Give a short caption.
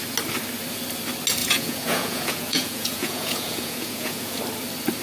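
Metal cutlery clinking against a dish a few times while eating curry noodles.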